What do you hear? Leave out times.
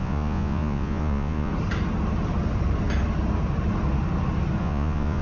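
A houseboat's engine running steadily, a low rumble heard from inside the cabin.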